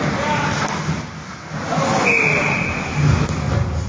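Ice hockey play on a rink: skates scraping on the ice amid rink noise and voices, then a single steady whistle blast a little past halfway, lasting about a second.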